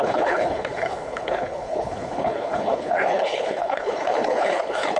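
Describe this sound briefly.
Fast, shallow river current rushing and splashing close around a wading person, with scattered small knocks.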